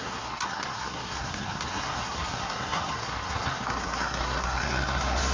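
Open safari canter (a truck-based open bus) driving along a forest track, heard from on board: engine and road noise with scattered clicks and knocks, the engine's low rumble growing louder over the last couple of seconds.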